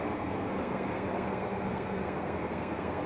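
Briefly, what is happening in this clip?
Steady machine-shop din from machine tools running, with a constant electric-motor hum underneath.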